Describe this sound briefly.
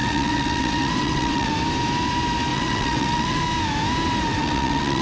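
FPV quadcopter's electric motors and propellers whining steadily at a nearly constant pitch, wavering slightly with throttle, over a rush of prop and air noise.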